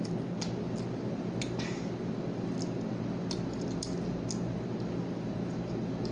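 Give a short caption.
A child chewing garlic butter shrimp up close.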